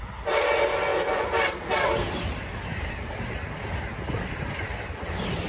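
Train horn sounding a chord of several steady tones for about a second and a half, broken briefly near its end, over the rumble and rattle of a passing train that eases near the end.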